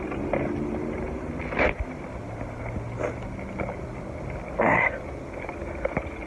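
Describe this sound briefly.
Handling noise and faint rustle from a hand-held phone while someone walks a bicycle over rough ground.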